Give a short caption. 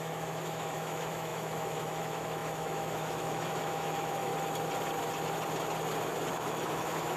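Tracked combine harvester running steadily as it cuts, a continuous engine hum that grows gradually louder as the machine comes closer.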